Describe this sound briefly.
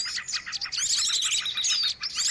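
Many small songbirds chirping and trilling at once, a dense, busy chorus of fast, high, overlapping calls: a bird-lure (suara pikat) recording for drawing in small birds.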